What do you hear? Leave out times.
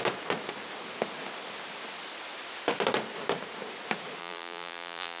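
Firework shells bursting in a rapid volley.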